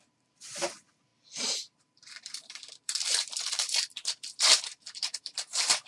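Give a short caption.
Foil trading-card pack wrapper torn open and crinkled by hand, in irregular crackling bursts.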